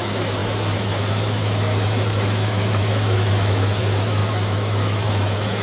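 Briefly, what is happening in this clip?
Small steam locomotive standing with a steady hiss of escaping steam, over a low steady hum.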